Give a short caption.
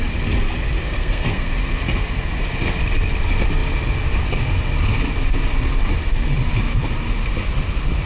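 Seaside ambience: a steady low rumble with a thin, steady high whine above it and a few faint ticks.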